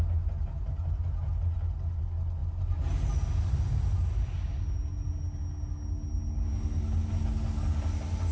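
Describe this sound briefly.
Deep, steady rumble of the Mirage's artificial volcano erupting, the show's low rumbling effect with its gas flames firing.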